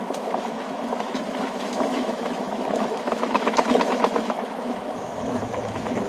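Water washing steadily against a rocky shore. Over it comes a run of sharp clicks and clacks as a herd of reindeer walks over the stones, thickest around the middle.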